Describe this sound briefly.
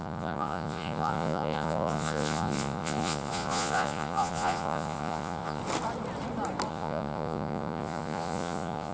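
Scattered shouts and calls from players and sideline spectators at an outdoor junior rugby league game, coming in short bursts rather than steady talk.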